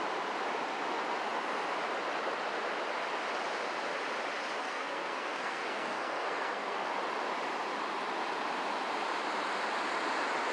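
Swollen creek running high and rough, close to flooding: fast white water rushing with a steady, even noise.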